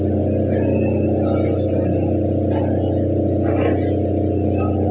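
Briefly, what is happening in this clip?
Steady low hum made of several even tones, with faint scattered room noises above it.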